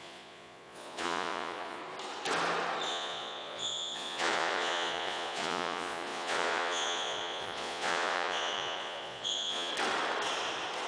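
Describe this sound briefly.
Squash rally.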